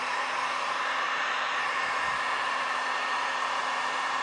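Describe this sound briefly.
Vvivid Rev handheld heat gun running steadily, its fan blowing hot air onto vinyl tint film to soften it for stretching: a constant rush of air with a faint low motor hum underneath.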